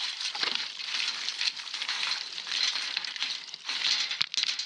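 A shovel scoop digging and scraping into wet gravel and rock, stones crunching and clinking, over a steady hiss of rain, with a couple of sharp clicks near the end.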